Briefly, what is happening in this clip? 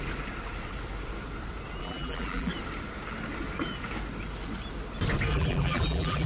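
Outdoor bush ambience with birds calling.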